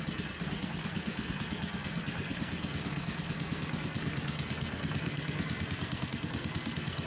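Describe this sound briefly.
Kohler K301 single-cylinder cast-iron engine idling steadily, running with its fuel pump left off.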